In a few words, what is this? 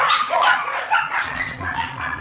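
dogs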